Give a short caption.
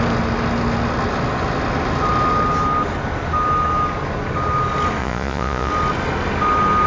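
Caterpillar DP40K diesel forklift running and being driven, its engine revving up now and then.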